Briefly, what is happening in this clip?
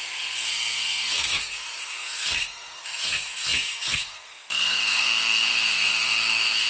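Angle grinder cutting the steel studs of a Porsche 944 upper shock mount held in a vise, in several long runs, its pitch falling each time it winds down.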